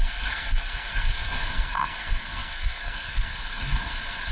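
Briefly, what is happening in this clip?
Fast river current rushing and gurgling over shallow riffles.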